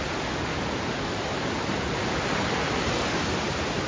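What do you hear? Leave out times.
Mediterranean surf washing onto the beach: a steady rush of breaking waves that swells and eases.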